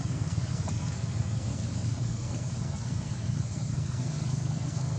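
Steady low engine hum, even in level throughout.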